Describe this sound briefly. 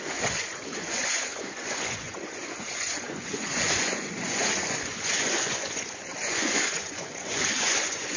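Someone wading through a shallow river.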